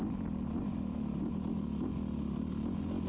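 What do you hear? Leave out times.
Motorcycle engine running under way, its pitch rising and falling several times as the throttle is opened and eased off.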